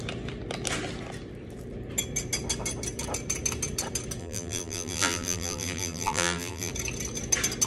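Small wire whisk beating eggs and shredded cheese in a ceramic mug, its metal tines clinking rapidly against the mug. The clinking starts about one and a half seconds in and stops just before the end.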